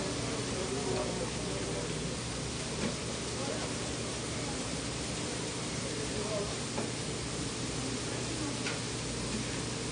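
Chopped meat sizzling on a hot flat-top griddle, a steady hiss as it is stirred with a spatula, with a few light ticks and voices talking in the background.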